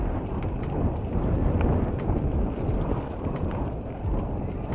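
Mountain bike descending a rough, leaf-strewn dirt trail: a steady rumble of tyres on the ground with a continual clatter of small knocks and rattles from the bike over the bumps.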